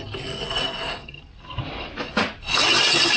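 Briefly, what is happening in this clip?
Drill-driven, spring-loaded stone cylinder hone spinning in a compressor cylinder bore lubricated with WD-40.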